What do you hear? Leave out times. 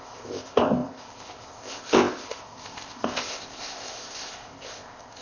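Handling noises as large catfish are shifted on a plastic sheet and a rope is pulled through their gills.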